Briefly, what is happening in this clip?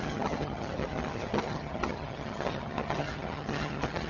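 A passenger train rolling along with a steady rumble. Its steel wheels click and knock irregularly over the rail joints the whole time.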